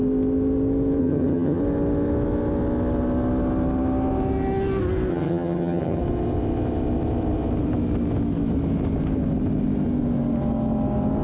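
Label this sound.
motor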